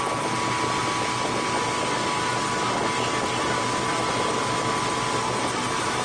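Tow boat's engine running steadily at speed, with a constant whine over the rush of water and wind.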